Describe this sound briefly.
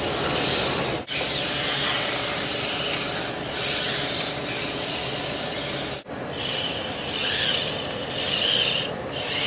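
Kojiro musculoskeletal humanoid robot's tendon-driving actuators working as its spine is moved.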